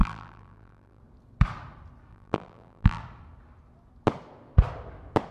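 Aerial firework shells bursting overhead: seven sharp booms at uneven intervals, each trailing off in an echo.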